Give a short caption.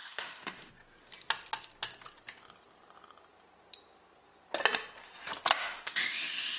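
Kitchen handling clicks.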